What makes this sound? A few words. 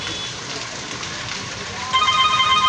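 phone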